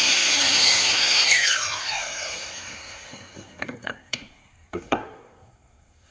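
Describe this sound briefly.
Bosch miter saw switched on and making a crosscut in a wooden board.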